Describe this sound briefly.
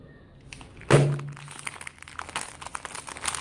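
A knock as an aluminium drink can is set down on a wooden table.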